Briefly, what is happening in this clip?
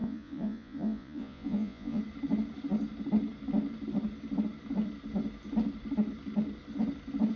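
Fetal heart monitor sounding the unborn baby's heartbeat.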